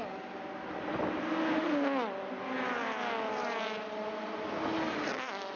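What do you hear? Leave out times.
A string of Honda race cars passing at speed one after another, the engine note of each falling in pitch as it goes by, with several cars often heard at once.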